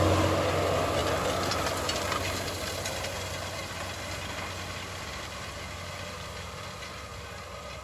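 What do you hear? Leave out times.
Fendt 939 tractor's six-cylinder diesel engine running steadily under load while pulling a Väderstad seed drill through the soil.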